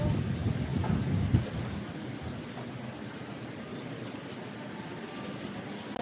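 Background noise of a covered market aisle. A low rumble runs for the first two seconds, with a sharp knock about one and a half seconds in, then the sound settles to a steady, even hubbub.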